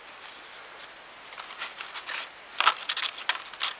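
Paper being handled, a series of short rustles and crinkles starting about one and a half seconds in, the loudest near three seconds in.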